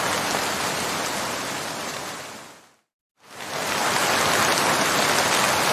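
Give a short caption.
Steady rain falling, a dense even hiss of drops.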